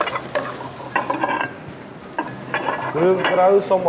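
A spatula stirs and scrapes food around a frying pan in short strokes while the food sizzles. A voice comes in near the end.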